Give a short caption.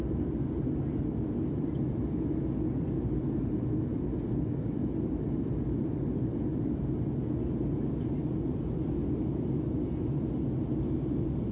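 Steady low cabin drone inside a Fokker 100 airliner in flight, from its two rear-mounted Rolls-Royce Tay turbofan engines and the air rushing past the fuselage.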